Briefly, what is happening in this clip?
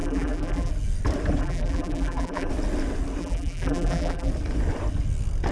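Mountain bike descending a dirt trail at speed: tyres rolling over dirt and wind rushing over the microphone, with a steady buzz that breaks off briefly a few times.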